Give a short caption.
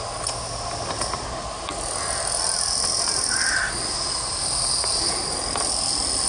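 Outdoor riverside ambience.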